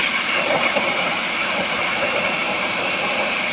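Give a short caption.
Steady rush of airflow around a glider's cockpit canopy in flight.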